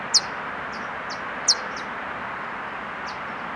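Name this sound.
hummingbird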